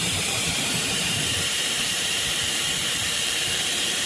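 Acctek small ATC CNC router running as its spindle feeds a tap down to thread a hole in a steel bar: a steady high hiss with a faint low rumble underneath.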